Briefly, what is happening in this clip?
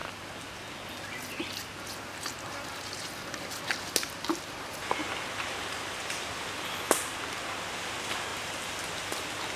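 Hands rubbing salt and seasoning into a raw chicken leg on a wooden chopping board: soft scattered ticks, pats and rubbing.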